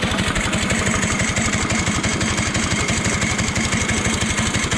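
Dirt-oval racing kart engine idling with a steady, rapid chug.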